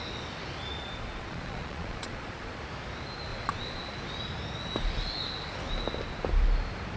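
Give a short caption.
A hammer driving a lantern pole into the ground.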